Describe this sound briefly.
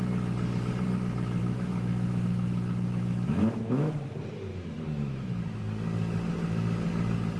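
BMW E92 M3's V8 running with its mufflers removed, idling steadily with the raw, unmuffled exhaust note.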